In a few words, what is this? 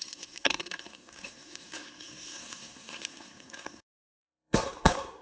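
shots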